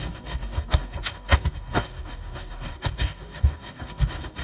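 Hands kneading soft, oiled yeast dough for burger buns in a plastic bowl: irregular soft thuds and rubbing as the dough is pressed, folded and knocked against the bowl, about two a second.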